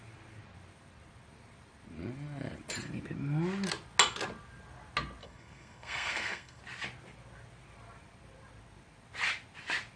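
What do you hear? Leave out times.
Scattered clicks and knocks of metal press parts, washer and control arm being handled during a bushing press.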